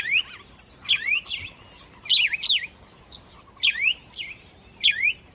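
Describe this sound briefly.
Birds chirping.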